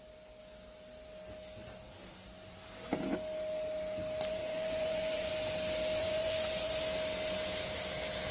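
A steady motor whine with a hiss of air, getting louder after a short knock about three seconds in.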